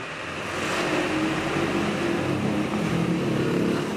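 A motor engine running steadily with a low hum, at about the loudness of the speech around it.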